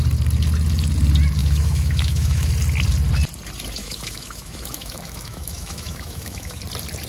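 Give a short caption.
Thin stream of water from a garden hose nozzle pouring and trickling onto a plastic tarp and over a baby otter.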